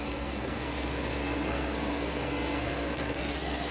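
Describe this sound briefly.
Steady low machine hum.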